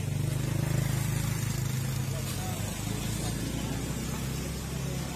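A motorcycle engine idling steadily close by, a low even drone that eases off slightly toward the end, with people talking in the background.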